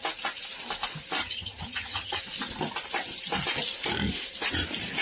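Domestic pigs grunting in their pen: short, irregular grunts, with a louder one about four seconds in.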